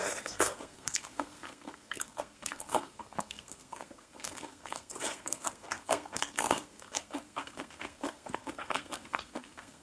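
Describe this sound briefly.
Crunching and chewing of crispy-coated fried chicken drumsticks, bite after bite.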